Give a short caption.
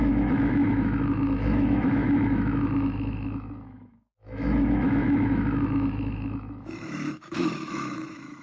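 Bear roaring.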